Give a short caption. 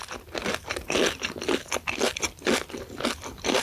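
Close-miked crunching and chewing of deep-fried breaded chicken sticks fried until crisp: rapid crisp crunches throughout.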